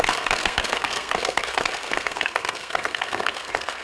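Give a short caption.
Applause.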